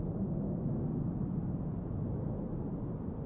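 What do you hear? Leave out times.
Steady cabin noise of a jet airliner in flight, a dull, deep rushing drone with no distinct tones.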